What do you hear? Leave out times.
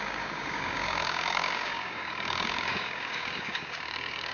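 Ford farm tractors' diesel engines running steadily under load as they blade and plough soil.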